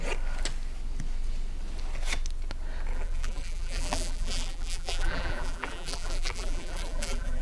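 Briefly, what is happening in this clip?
Folded cardstock greeting card being handled and pressed.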